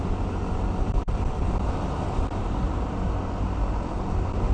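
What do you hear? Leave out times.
Steady riding noise from a moving motorcycle: wind rushing over the camera microphone mixed with the engine's low drone and the hum of surrounding road traffic.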